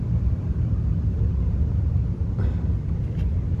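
Steady low rumble of outdoor background noise with no clear events.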